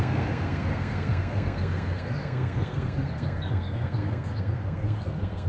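Vehicle engine idling with a steady low hum, with small birds chirping in the background.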